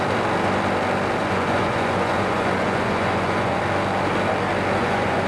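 Steady hum and rushing noise of a running air-conditioning unit, even throughout with no breaks.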